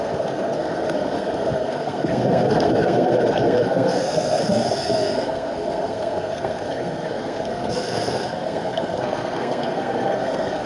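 Underwater sound through a camera housing: a scuba diver breathing through a regulator, with a louder gurgling burst of exhaled bubbles starting about two and a half seconds in, over a steady underwater hiss.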